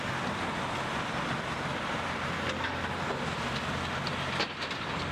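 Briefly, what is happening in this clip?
Large Hitachi ZX870 LCH excavator's diesel engine running steadily under load as its hydraulics dig, lift and swing the bucket.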